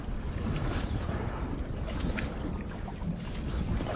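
Steady wind noise on the microphone with water washing against a boat's hull out on open sea.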